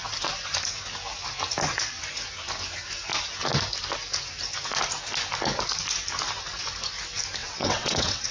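Irregular sharp snaps and crackles of leaves and twigs as a monkey shifts and feeds in a leafy bush, over a steady high hiss.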